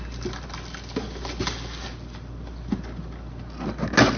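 Soft crinkling and handling of metal Pokémon card tins and their plastic packaging, with one sharp clack of the metal tin being grabbed about four seconds in.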